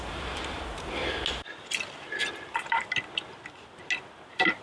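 Short wooden knocks and clicks of cut logs being set down and laid together on a pile, a handful of them spaced over the last three seconds, the loudest near the end. Before that, a faint steady hiss with one sharp click.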